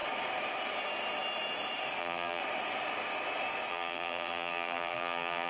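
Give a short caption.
CNC router spindle running with a 4 mm up-down cutter ramping into 20 mm expanded PVC sheet at reduced feed. It makes a steady whine and hiss, with a faint high cutting tone that comes and goes a few times.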